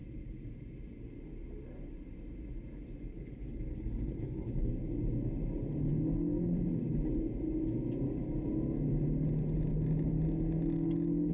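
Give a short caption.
Car engine and road noise heard from inside the cabin.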